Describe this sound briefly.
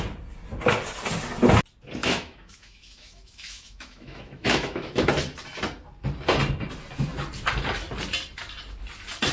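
Irregular knocks, clatter and rustling as a split-system air-conditioner indoor unit is unwrapped from its plastic bag and handled, its plastic casing bumping and scraping.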